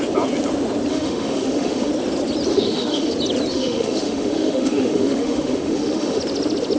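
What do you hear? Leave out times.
Massed cooing of many racing pigeons crated in a pigeon transport truck, a steady murmur. Small songbirds chirp over it.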